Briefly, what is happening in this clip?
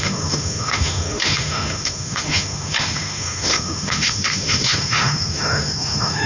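Night insect chorus of crickets trilling steadily and high-pitched.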